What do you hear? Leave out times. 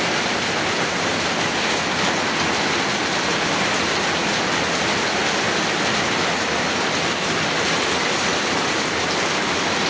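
Heavy typhoon rain pouring down steadily as an even, unbroken hiss, splashing onto wet concrete and puddles.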